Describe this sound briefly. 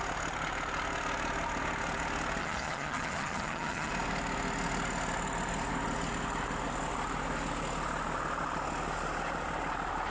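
Heritage train on the North Norfolk Railway approaching and drawing level.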